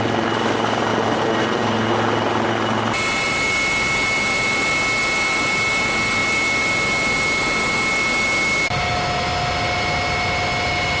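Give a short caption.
AW159 Wildcat helicopter hovering low, its rotor and turbines running with a steady pitched drone.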